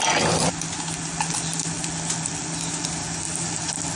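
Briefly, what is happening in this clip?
Kitchen clatter of breakfast being made: light clicks and pattering of utensils and cookware over a steady hum.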